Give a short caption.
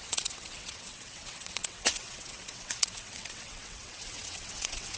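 Thick bone-in ribeye searing on a stainless grill grate over hot charcoal, the searing stage of a reverse sear. A loud sizzle starts as the meat goes down and slowly fades.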